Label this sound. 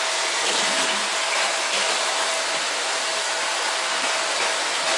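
fan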